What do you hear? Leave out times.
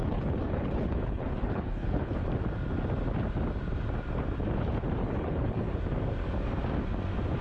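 Honda ADV150 scooter's single-cylinder engine running under way, its pitch drifting up and down, over steady wind noise on the microphone.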